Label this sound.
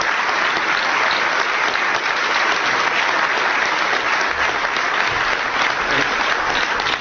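applause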